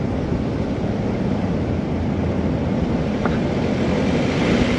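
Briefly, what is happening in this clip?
A car driving along a paved road: steady tyre and wind noise, a low rumble that stays even throughout.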